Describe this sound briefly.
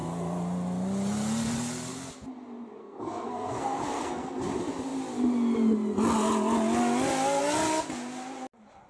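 Racing car engines revving hard as three cars in turn accelerate up a hill road, one of them a Porsche 911. Each pass rises and falls in pitch through the gears and cuts off suddenly.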